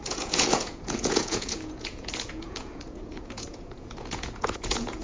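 Light rustling and crinkling of plastic wrapping, with scattered small clicks.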